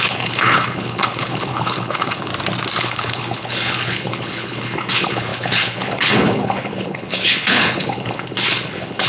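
Irregular knocks and clatters of kitchen handling, with a loud thump about seven and a half seconds in, over a pot of tomato-based soup bubbling on the stove and a steady low hum.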